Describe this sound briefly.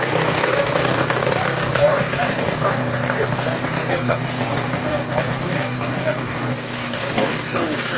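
A motorcycle engine runs steadily.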